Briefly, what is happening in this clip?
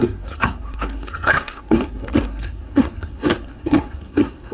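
Hard clear ice cubes being bitten and chewed.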